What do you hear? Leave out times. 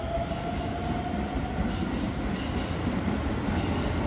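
Chiba New Town Railway 9800-series electric train pulling out of the station.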